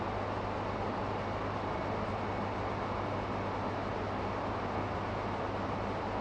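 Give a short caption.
Shinkansen train standing at a platform: a steady whirring hum from its on-board equipment with a low drone underneath.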